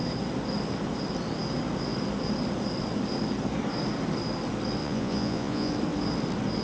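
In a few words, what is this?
cricket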